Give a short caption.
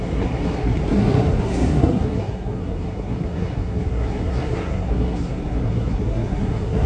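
Seoul Metro Line 4 train with GEC Alstom GTO VVVF traction inverters, heard from inside the passenger car as it accelerates.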